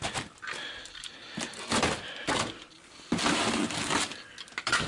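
Cardboard packaging and plastic wrap being torn open and crumpled by hand, in irregular crackling rips and crunches. There are a couple of sharp tears in the middle and longer spells of ripping near the end.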